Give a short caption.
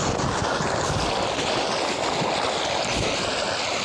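Fresh water pouring over a small concrete inlet into a pond.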